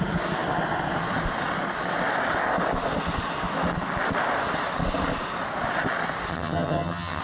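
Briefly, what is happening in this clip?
Water rushing and churning through a turning Archimedes screw, heard from a camera inside the screw's channel, with a faint steady hum underneath.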